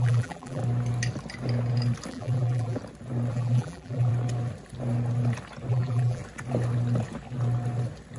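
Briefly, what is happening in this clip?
Wanke Sally 5 kg semi-automatic washing machine on its heavy wash cycle.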